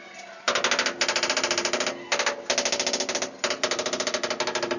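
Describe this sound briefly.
Handheld tile vibrator pressed on a ceramic wall tile, rattling rapidly in long runs with brief breaks, bedding the tile into its adhesive.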